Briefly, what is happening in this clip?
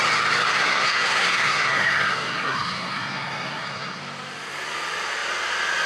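Off-road 4x4 engines revving hard under load while driving through deep mud.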